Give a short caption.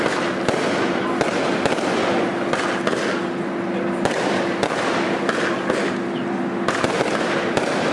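Fireworks cakes firing in quick succession: a dense run of sharp bangs from bursting shots over a continuous crackle.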